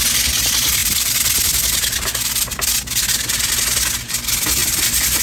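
Sandpaper rubbed by hand along a steel garage door torsion spring shaft to smooth rough spots, a continuous gritty scratching that stops just before the end.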